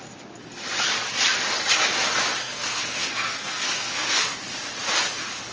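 Cropped puffer coat rustling in a series of swishes as the wearer stretches her arms out and shifts it on her shoulders.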